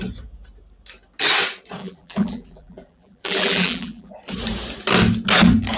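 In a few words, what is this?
packing tape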